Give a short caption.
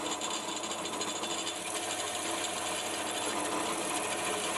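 Scattered clicks and knocks as a drill bit is fitted and tightened in a pillar drill's chuck.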